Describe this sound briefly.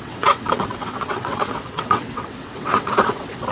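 Cardstock being handled and pressed by hand: soft paper rustles, light taps and scratches.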